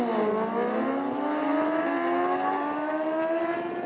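Two sport motorcycles running at full throttle as they accelerate away down a drag strip. The engine pitch falls about half a second in, then climbs steadily, and the sound grows fainter near the end as the bikes draw away.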